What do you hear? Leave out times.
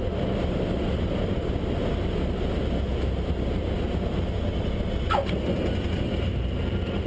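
Cessna 152's four-cylinder engine and propeller droning steadily inside the cockpit, with rushing airflow.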